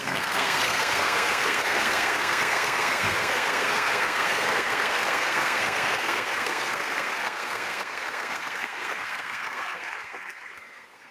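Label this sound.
audience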